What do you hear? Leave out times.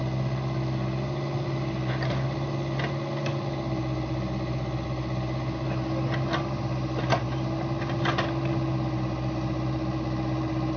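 Caterpillar 304E mini excavator's diesel engine running steadily while the machine digs wet earth. A few sharp knocks of the bucket and linkage come through.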